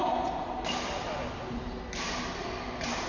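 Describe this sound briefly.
Badminton rally: repeated sharp hits of rackets on a shuttlecock, irregularly spaced, echoing in a large indoor hall, over a background of voices.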